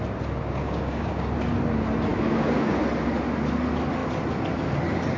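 A road vehicle passing on the street. Its engine and tyre noise swells to a peak about halfway through, then eases off.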